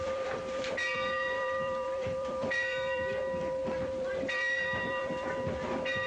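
A school bell ringing to call pupils to class: struck four times at even intervals of a little under two seconds, each stroke ringing on into the next.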